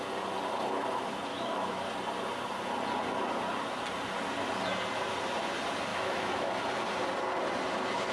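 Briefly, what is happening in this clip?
Steady city traffic noise, with engines running and no single event standing out.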